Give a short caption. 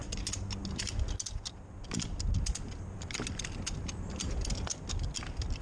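Steel ratchet of a 2-inch ratchet strap clicking as it is worked by hand.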